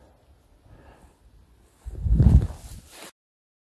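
A low rumble of wind buffeting the phone's microphone for about a second, about two seconds in, after which the sound cuts off abruptly to silence.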